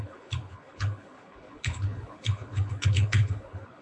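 Typing on a computer keyboard: about a dozen irregular keystrokes that come closer together in the second half.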